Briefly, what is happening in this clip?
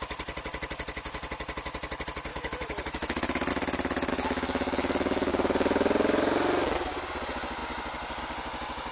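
ATV engine idling with a rapid, even putter.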